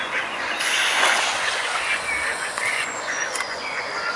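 Outdoor pond ambience: small birds chirping and whistling over a steady background hiss, which thickens from about one to three seconds in.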